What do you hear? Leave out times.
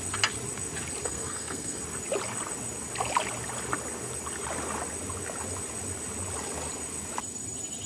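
Night insects calling steadily in a high continuous trill.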